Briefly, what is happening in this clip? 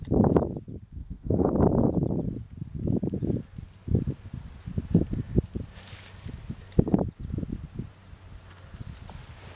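Hand digging in loose soil: a digging fork driven into the ground under a boot and levered.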